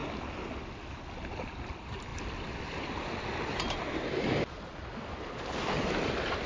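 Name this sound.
sea waves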